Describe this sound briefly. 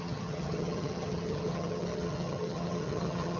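2009 NABI 40-SFW transit bus with a Caterpillar C13 diesel engine running steadily.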